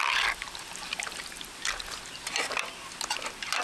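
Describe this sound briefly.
Pork spare ribs in satay sauce sizzling in a hot pan while a spatula stirs them.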